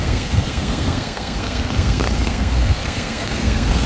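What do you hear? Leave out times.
City traffic on rain-wet roads under steady rain: tyre hiss swells and fades as vehicles pass, over a continuous low rumble.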